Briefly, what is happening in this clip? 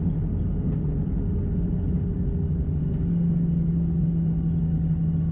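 Boeing 737-800 heard from inside the cabin during the landing roll-out, its CFM56 engines and tyres on the runway.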